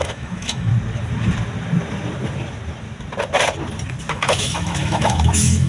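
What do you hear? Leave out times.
Plastic clothes hangers and pegs clicking and clinking against a clothesline as laundry is handled, in irregular scattered knocks over a low steady rumble.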